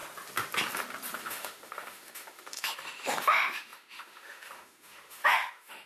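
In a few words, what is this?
dog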